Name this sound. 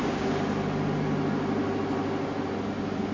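boat engine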